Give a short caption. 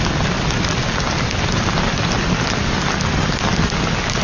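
Steady rain falling, mixed with the scattered sharp crackles of a wood fire.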